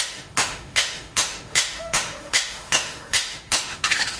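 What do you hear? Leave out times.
A sledgehammer and a hand hammer strike a leaf-spring steel billhook blade on a steel post anvil, metal on metal.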